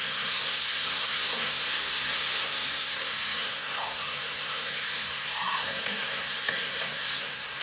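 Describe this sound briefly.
Vegetables and shredded chicken sizzling steadily in a hot cast-iron skillet while a wooden spoon stirs and tosses them, scraping against the pan.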